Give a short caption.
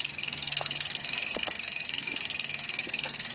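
Road bike's rear-hub freewheel ticking rapidly and steadily as the rider coasts without pedalling.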